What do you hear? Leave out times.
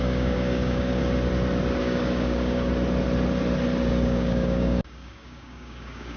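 Two-cylinder petrol engine of a utility golf cart running while driving, its intake valve clearance freshly reset.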